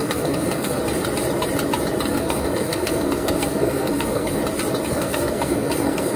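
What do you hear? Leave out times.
Steady rush of a gas wok burner under a wok of frying rice noodles, with a metal ladle scraping and clinking against the wok as the noodles are tossed.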